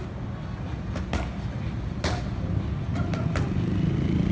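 Boxing gloves smacking focus mitts in sharp slaps: one at the start, a quick pair about a second in, the loudest just past two seconds, then three in quick succession past three seconds. Under them runs a steady low rumble of street traffic.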